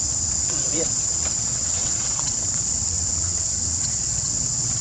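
Insects droning steadily at a high pitch, with one brief wavering squeak about half a second in.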